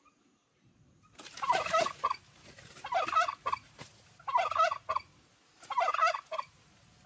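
A turkey gobbling: five gobbles in a row, about one every second and a half, starting a second in.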